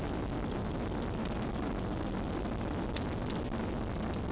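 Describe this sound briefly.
Loud, steady rumble and rush of a Boeing 737-300 during its landing roll on the runway, heard from inside the cabin.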